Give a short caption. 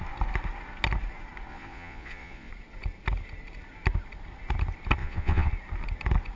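Mountain bike ridden along a dirt trail, heard from a camera mounted on the bike: wind buffeting the microphone as a low rumble, with tyres crunching over gravel and the bike rattling in a dense run of clicks.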